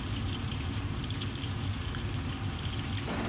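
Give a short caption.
Oil bubbling and sizzling steadily in large woks of deep-frying food over a steady low rumble, with a few sharp knocks spread through.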